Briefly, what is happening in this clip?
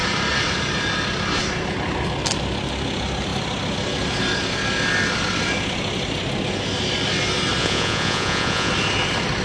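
Steady motor-vehicle noise, engines running at idle, with a few sharp clicks.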